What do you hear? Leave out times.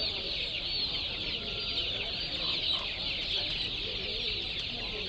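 Many black Kadaknath chickens crowded in stacked plastic crates, calling all at once: a dense, steady chatter of overlapping high cheeps and clucks.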